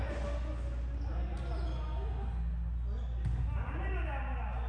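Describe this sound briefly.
Volleyball being hit in a rally.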